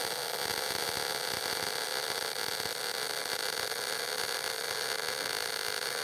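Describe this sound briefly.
MIG welding arc from a synergic inverter welder feeding 1 mm steel wire under mixed shielding gas, laying a fillet weld on 5 mm steel plate.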